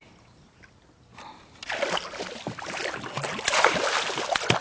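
Water splashing and sloshing as a hooked fish thrashes at the surface while being released by hand. It starts faintly and builds to a busy, crackling splash about two seconds in.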